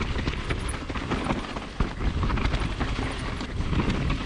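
Mountain bike riding fast down a dirt trail: tyres rolling over gritty dirt and the bike rattling over bumps with many small clicks and clatters, over a steady low rumble of wind on the microphone.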